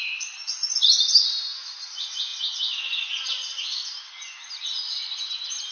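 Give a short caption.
Birds chirping and singing: a dense, high chorus of chirps and fast trills, with louder bursts now and then.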